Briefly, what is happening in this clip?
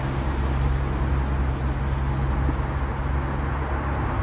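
Steady outdoor background noise: a continuous low rumble under an even hiss.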